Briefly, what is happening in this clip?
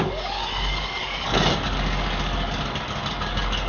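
Gas engine of a Norwood LumberPro portable sawmill starting and revving up.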